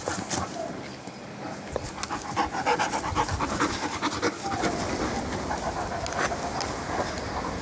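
A dog panting during rough play, with irregular short scuffling clicks.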